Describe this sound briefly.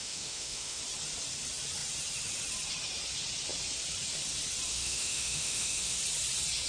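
A steady, high-pitched chorus of insects droning in the surrounding forest, its level stepping up and down a few times.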